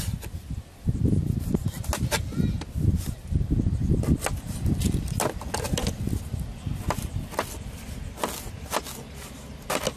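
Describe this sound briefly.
Kitchen knife tapping and knocking on a wooden cutting board, sharp clicks at irregular intervals, over low thumps and rustling of food being handled on the board.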